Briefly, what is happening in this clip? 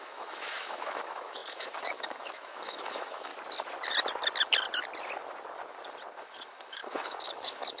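Rustling and crackling of cut leafy branches and footsteps through brush cuttings.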